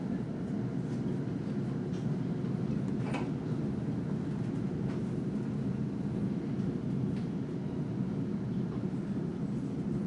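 Steady low rumble of a moving commuter train heard from inside a passenger coach, wheels running on the rails. There is one brief sharp sound about three seconds in.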